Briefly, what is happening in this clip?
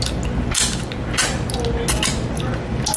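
A person chewing with wet lip smacks and mouth clicks while eating sauce-covered meat with his fingers: about seven short, sharp smacks, a few of them in quick pairs.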